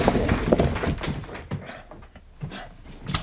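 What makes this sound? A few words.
clatter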